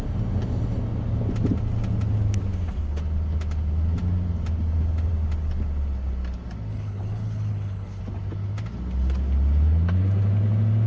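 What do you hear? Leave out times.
2005 Dodge Magnum on the move: engine and road noise.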